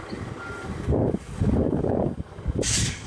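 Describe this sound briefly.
A heavy truck's diesel engine running.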